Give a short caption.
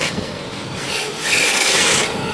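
Losi LMT electric RC monster trucks racing on dirt, their brushless motors whining up and down in pitch as they accelerate and let off, with tires scrabbling on the dirt.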